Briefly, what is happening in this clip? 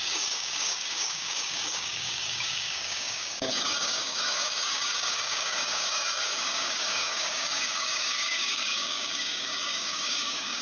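A wooden board being rubbed back and forth by hand, sanding it: quick, regular scraping strokes.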